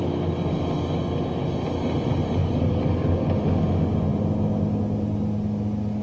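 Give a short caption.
Experimental ambient soundtrack: a dense, steady, rumbling drone with held low tones that shift slowly, resembling engine or traffic noise.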